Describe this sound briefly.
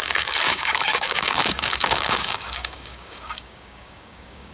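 Clear plastic wrapper crinkling and tearing as a phone case is worked out of it, in quick irregular bursts.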